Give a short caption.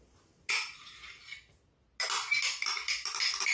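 Metal spoon scraping and tapping thick yogurt out of a measuring cup into a mixing bowl, in several short bursts of clinks and scrapes.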